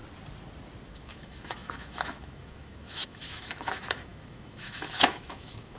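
Pencil sketching on a small notebook's paper: quiet, short scratchy strokes a few at a time, the loudest about four and a half seconds in.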